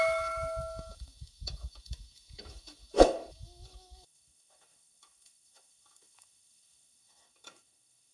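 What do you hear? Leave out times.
Steel kebab skewers clinking against each other and the grill as they are turned over charcoal, over a hiss of sizzling meat.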